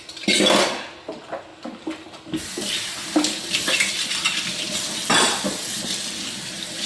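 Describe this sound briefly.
Dishes being hand-washed in a stainless steel kitchen sink: scattered clatter of dishes and utensils in the dishwater.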